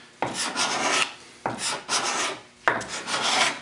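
Putty knife used as a scraper, cutting across a white oak board in three strokes, about one a second. Each stroke starts with a sharp bite and runs on as a rasping scrape that fades off; it is taking off fine shavings.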